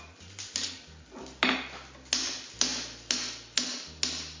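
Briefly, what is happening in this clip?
Hand hammer striking a red-hot 16 mm round bar on the anvil, bending it into shape for a chain link.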